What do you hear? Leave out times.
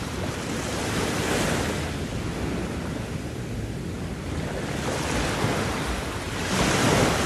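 Ocean surf: waves rushing in and washing out.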